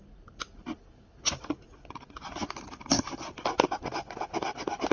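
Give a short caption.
A small cardboard blind box being handled and opened by hand: dense rustling, scraping, crackling and clicks of card and packaging.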